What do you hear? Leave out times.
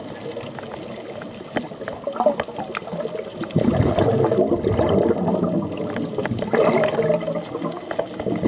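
Scuba diver breathing through a regulator underwater.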